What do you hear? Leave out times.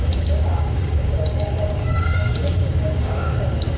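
Computer mouse clicking as lines are drawn in CAD software: several scattered single clicks, some in quick pairs, over a steady low hum.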